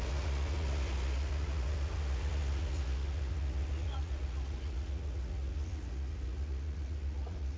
berlin, landwehrkanal, urbanhafen - drone of passing tourist boat
engine of a passing tourist boat creates a deep drone and waves.